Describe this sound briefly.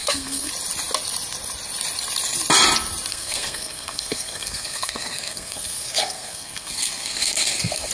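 Occasional knocks and clinks over a faint steady hiss.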